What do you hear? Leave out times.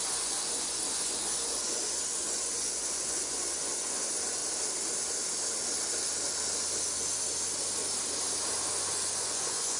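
Dry ice blasting gun firing a steady, unbroken high hiss of compressed air and dry ice pellets against a car's front strut and wheel-well parts.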